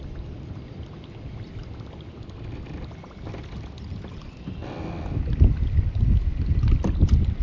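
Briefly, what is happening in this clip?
A kayak moving through the water: water sloshing against the hull over a low rumble.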